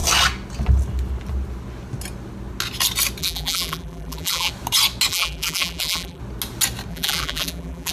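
Metal pastry blender cutting butter into a crumbly flour-and-sugar topping in a stainless steel bowl, a soft gritty scraping. From about two and a half seconds in comes a run of short, sharp metallic clicks and scrapes, a few a second, as a knife scrapes the clogged blades clean against the bowl.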